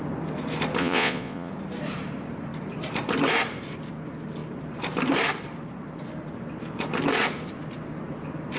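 Automatic wire-stripping and ferrule-crimping machine cycling five times, about every two seconds: each cycle is a few quick clicks followed by a short hissing snap as it strips and crimps a wire end. A steady low hum runs underneath.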